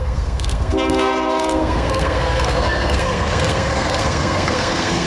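Diesel freight train running with a steady low rumble. A locomotive horn gives one short blast about half a second in, and the wheels click at an even pace over rail joints.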